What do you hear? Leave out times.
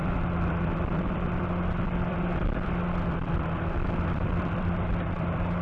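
John Deere 7710's 8.1-litre six-cylinder diesel engine running steadily and loudly under heavy load, pulling a deep single-furrow plough through the soil.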